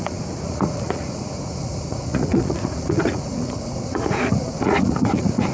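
Food-handling noises: grated onion tipped from a wooden bowl onto a metal serving tray, with light clicks and knocks of a spoon against the bowls. The knocks are sparse at first and come thick and fast in the second half.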